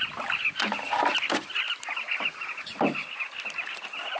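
A nesting colony of carmine bee-eaters calling, a dense chatter of many short chirps, with a few sharp knocks or splashes from the canoes about half a second in and again about two and a half seconds in.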